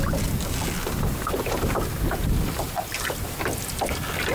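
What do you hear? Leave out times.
Canoe being paddled slowly: water dripping and splashing off the paddle and along the hull in many small, irregular clicks, over a low rumble.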